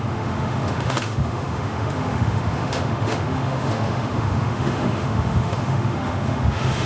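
Scissors cutting a parcel's paper wrapping: a few sharp snips and clicks, and a short rasping cut near the end, over a steady low rumble of background noise.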